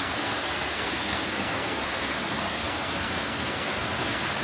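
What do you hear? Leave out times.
Marx O27 toy electric train running on its tinplate three-rail track, a steady, even running noise with no pauses.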